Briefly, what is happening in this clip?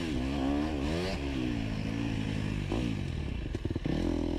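GasGas motocross bike's engine, heard on board, revving up and dropping back over and over as the rider opens and closes the throttle and shifts around the track.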